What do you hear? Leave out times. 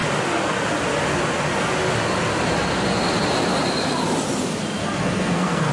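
Intamin Impulse roller coaster train running along its launch track: a steady rushing of the train.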